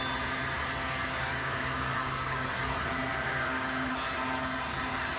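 3-axis CNC wood lathe running, its vertical spindle cutter milling the profile of a wooden spoon blank: a steady machine hum and whine with the hiss of wood being cut, brighter between about one and three and a half seconds in.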